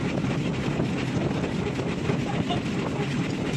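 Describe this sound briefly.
Forging hammer running steadily as it works a hot steel ring forging in its die.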